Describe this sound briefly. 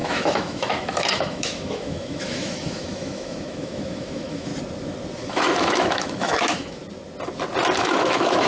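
Metallic clinks and scrapes as a steel poker works coal and charcoal in the small firebox of a 2-inch-scale live-steam Shay locomotive, coming in several bursts. This is the fire being built up in layers of charcoal and hard coal. Under it runs the steady hum of the electric blower fan that gives the fire its draft.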